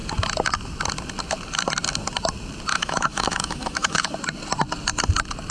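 Heavy rain and wind: raindrops strike close to the microphone in many irregular sharp taps, over a steady rush of rain.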